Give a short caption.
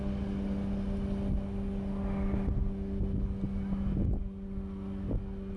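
CSX coal train rolling away, a steady low hum with rumbling underneath.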